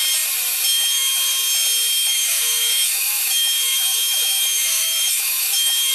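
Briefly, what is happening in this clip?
Openbuilds C-Beam-based CNC router milling an aluminium block with an end mill.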